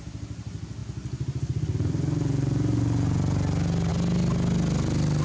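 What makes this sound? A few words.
engine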